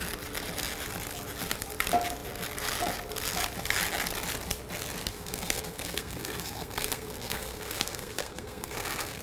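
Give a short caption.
Latex modelling balloons rubbing and squeaking against each other and the hands as they are twisted and looped into shape: a steady rustle of rubber with a few short squeaks.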